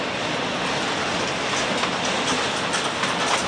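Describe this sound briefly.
A train rolling past, with a steady rumble and the repeated clicking of its wheels over the rails.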